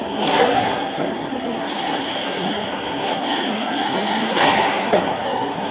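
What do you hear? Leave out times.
Ice hockey play: a steady scrape and rumble of skates on the ice, broken by several sharp knocks of sticks and puck.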